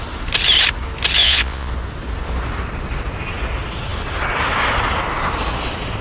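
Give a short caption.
Tin can packed with about a thousand match heads burning.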